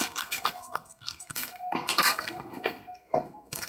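Scissors cutting through a paper envelope: a quick run of crisp snips and paper crackle, in clusters, with paper rustling near the end as the envelope is handled.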